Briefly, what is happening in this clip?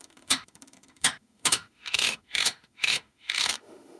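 Small neodymium magnet balls clicking as they snap together and onto the ball structure.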